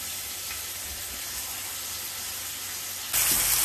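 Flour-dredged chuck roast searing with onions in hot oil in a skillet, sizzling steadily; the sizzle turns suddenly much louder about three seconds in.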